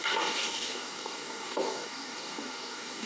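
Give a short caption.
Chicken pieces and potatoes sizzling in hot oil and masala in an aluminium pot.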